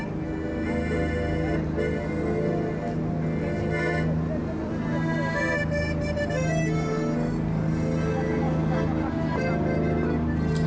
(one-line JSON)
{"title": "Pont d'Arcole, Paris, France - Accordion", "date": "2016-09-23 16:00:00", "description": "A very young tramp is playing accordion on the pont d'Arcole.", "latitude": "48.86", "longitude": "2.35", "altitude": "30", "timezone": "Europe/Paris"}